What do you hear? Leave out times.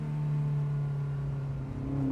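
Fiat Abarth 1000's rear-mounted four-cylinder engine heard from inside the cabin under hard track driving. It holds high revs.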